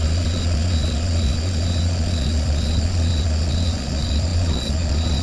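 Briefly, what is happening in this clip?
Vehicle engine idling steadily, a constant low hum.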